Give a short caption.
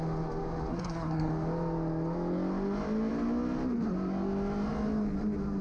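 Citroën Saxo VTS rally car's 1.6-litre four-cylinder engine heard from inside the cabin, the revs climbing hard under acceleration.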